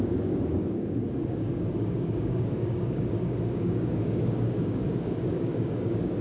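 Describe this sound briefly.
Car wash tunnel dryer blowers running with a steady, loud roar and low hum, heard from inside the car. The sound slowly fades as the car pulls away from the tunnel exit.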